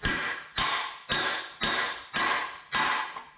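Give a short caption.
Hammer blows on a steel punch held in vise grips, driving a rusted hinge pin out of a Meyer C-8 snowplow's moldboard bracket.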